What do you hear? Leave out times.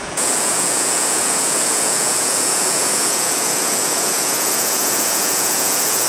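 Steak sizzling on an extra-thick black-iron griddle plate: a loud, steady hiss that shifts abruptly a few times.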